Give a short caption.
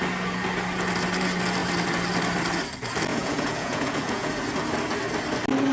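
Countertop blender motor running, churning a thick liquid laundry mix of detergent, softener and scent beads.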